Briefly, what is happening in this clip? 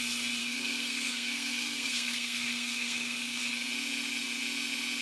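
Handheld rotary tool running steadily at a constant high speed with a polishing wheel, buffing a small die-cast metal toy engine part.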